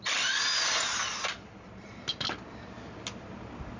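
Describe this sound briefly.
Cordless impact wrench running a steering-gear mounting bolt into the frame in short bursts of hammering.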